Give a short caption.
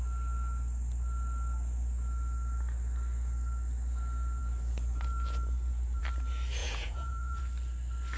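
Insects chirring outdoors.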